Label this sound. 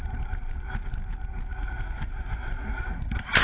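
RC truck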